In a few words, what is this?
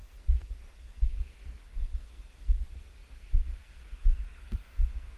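footsteps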